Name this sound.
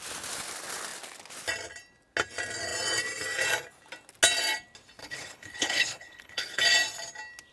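foil and oven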